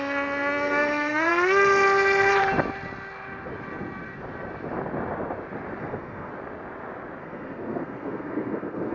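Small RC plane's electric motor and propeller whining, rising in pitch as the throttle is opened for a hand launch, then holding. A sharp knock comes just before 3 seconds in, the whine dies away as the plane flies off, and wind on the microphone takes over.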